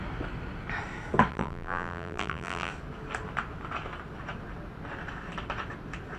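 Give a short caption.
Crackling clicks of a plastic soda bottle being gripped and twisted in the hands.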